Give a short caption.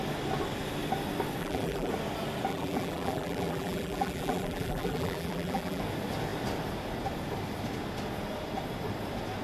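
Wide-width flexo printing machine running: a steady mechanical clatter with many small rapid clicks.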